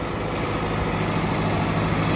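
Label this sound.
tractor engine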